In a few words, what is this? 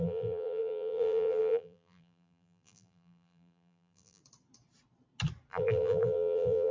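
phone ringback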